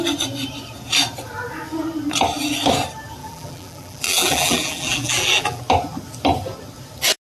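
Utensils knocking and clattering against a steel cooking pot in a string of short clinks, with one louder, longer clatter about halfway through; the sound cuts off suddenly near the end.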